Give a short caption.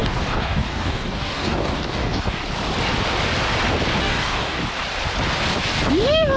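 Wind buffeting the microphone of a body-mounted action camera, with water rushing and splashing as a kiteboard cuts across choppy sea.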